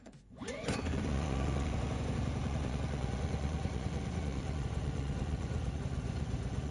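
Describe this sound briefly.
Small portable petrol generator starting on stale two-year-old petrol after having been run dry: a couple of short whirring attempts.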